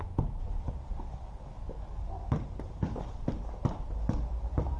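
A basketball bouncing on a concrete patio mixed with quick sneaker footsteps: about a dozen sharp, irregular knocks, over a steady low rumble.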